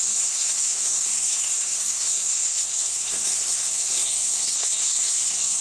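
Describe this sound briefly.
Dried salt fish frying in oil in a steel wok.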